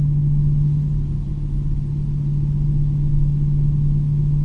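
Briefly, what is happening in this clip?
Dodge Challenger Hellcat's supercharged 6.2-litre HEMI V8 cruising at highway speed, heard inside the cabin as a steady engine drone over low road rumble.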